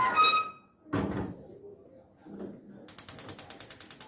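Pots set down on a gas stove's burner grate: a ringing metal clatter, then a duller knock. About three seconds in, the gas burner's spark igniter starts ticking rapidly, about ten clicks a second, as the knob is turned to light the burner.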